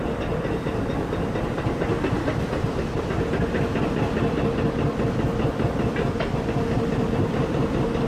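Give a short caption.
Diesel engines of excavators and dump trucks running at a construction dig.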